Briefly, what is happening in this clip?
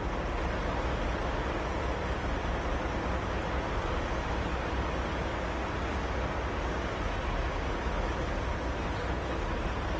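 Steady, continuous rumble of diesel semi-truck engines and vehicle noise, strongest in the low end, with no sudden events.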